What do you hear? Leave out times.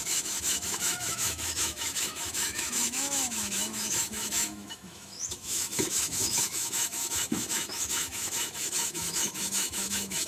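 A hand scrubbing the soot-blackened outside of a rice pot with wet grit: rapid, steady gritty rubbing strokes that stop briefly a few times, scouring off the soot.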